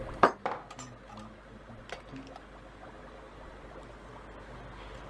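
A sharp metallic snap as a tin of canned pineapple is handled and opened, then a few light clinks of a fork against the tin.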